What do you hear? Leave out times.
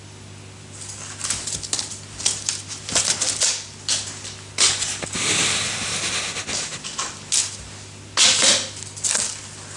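Cat playing with a wand toy's crinkly paper lure, clawing and biting it on a shaggy mat: scattered rustles, crinkles and small scratchy clicks.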